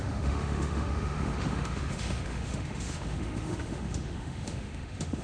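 A steady low rumble of outdoor noise, with a faint thin tone lasting over a second about half a second in and scattered light ticks.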